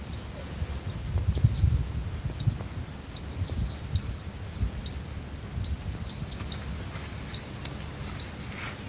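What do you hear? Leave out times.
Rural outdoor ambience.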